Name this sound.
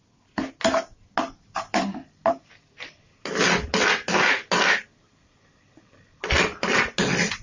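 frying oil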